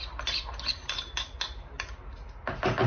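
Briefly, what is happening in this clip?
A metal spoon clinking and tapping against a mixing bowl as minced garlic is added to a marinade.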